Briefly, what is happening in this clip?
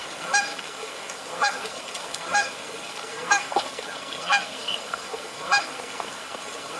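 Canada geese honking.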